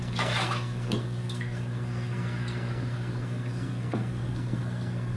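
Water splashing in an aquarium as a net-load of live minnows is tipped in: one main splash about half a second in, then a few smaller splashes and drips. A steady low hum runs underneath.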